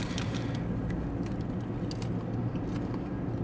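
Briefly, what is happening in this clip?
Steady drone of a car's engine and road noise heard inside the cabin.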